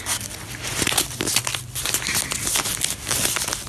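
A paper airplane being folded and creased by hand: irregular paper crinkles and crackles.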